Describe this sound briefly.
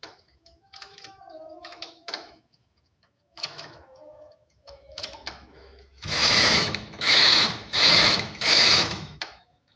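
Domestic flatbed knitting machine with its carriage pushed back and forth across the needle bed, a loud rattling clatter. It comes in three bursts of about four quick strokes each: rows being knitted between shaping steps. Between the bursts come faint scattered clicks as stitches are moved by hand to decrease one needle at each edge.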